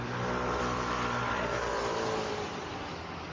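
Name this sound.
vehicle engine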